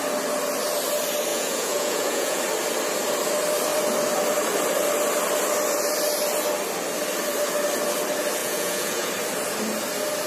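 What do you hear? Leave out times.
Handheld hair dryer blowing steadily on a client's short hair, a constant rush of air with a steady motor hum.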